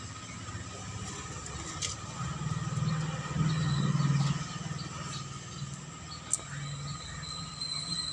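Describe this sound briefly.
Birds chirping in the background, over two steady high tones.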